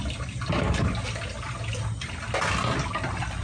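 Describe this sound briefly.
Water running from a kitchen tap into a stainless-steel sink while plates are washed and rinsed by hand.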